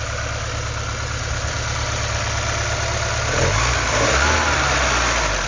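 Porsche 944's 2.5-litre four-cylinder engine idling steadily after a fresh restart. About three and a half seconds in, the throttle linkage is opened by hand and the revs rise, then drop back toward idle.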